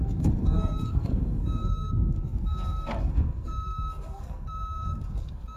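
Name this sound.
forklift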